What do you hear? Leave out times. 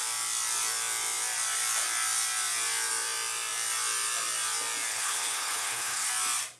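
Electric dog grooming clipper running steadily as it trims a dog's coat.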